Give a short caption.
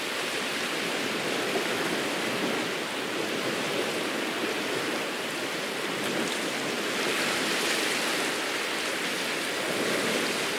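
Ocean surf washing on a beach.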